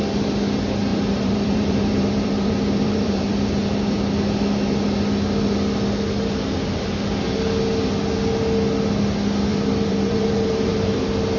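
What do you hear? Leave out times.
Turbofan engines of a Frontier Airlines Airbus A320-family jet running at taxi idle: a steady drone with two constant hums, one low and one higher, over a broad rushing noise.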